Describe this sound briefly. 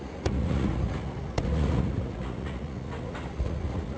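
Aerial firework shells bursting in quick succession.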